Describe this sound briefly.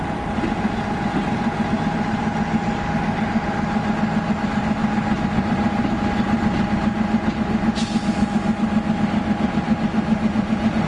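Diesel locomotives of a narrow-gauge CBH Group grain train passing close by, engines running with a low rhythmic throb under a steady whine.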